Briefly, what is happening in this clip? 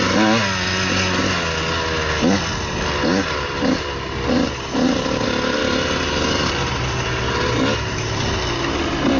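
Dirt bike engine heard from the rider's position, its pitch climbing and dropping again and again as the throttle is opened and eased off.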